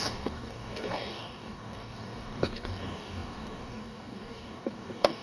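Honey bees from freshly installed packages buzzing around the hive entrance in a steady, soft hum. A few light knocks come through, the sharpest about five seconds in.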